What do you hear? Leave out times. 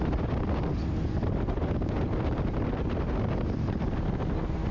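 Loud, steady wind buffeting the microphone on a speedboat under way, over the boat's motor and water rushing past the hull; a faint steady engine hum comes through later on.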